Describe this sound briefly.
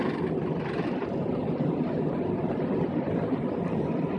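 Airliner cabin noise during the takeoff roll and liftoff: the jet engines at takeoff thrust make a steady, loud rush.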